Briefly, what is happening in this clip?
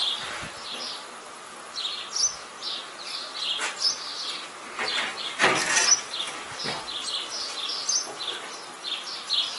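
Many small birds chirping and twittering continuously, with a few scattered knocks.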